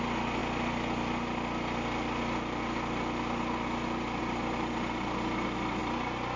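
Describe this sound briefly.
Small gasoline engine of a Woodland Mills portable bandsaw mill running steadily under load as the band blade saws through a log.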